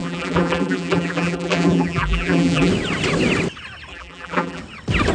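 A flock of white meat chickens in a chicken tractor, peeping and clucking in a busy stream of short, high, falling chirps. It goes quieter for about a second and a half near the end, then picks up again.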